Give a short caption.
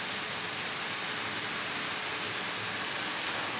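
Hydraulic drive of a telescopic motoryacht crane running steadily as the boom extends.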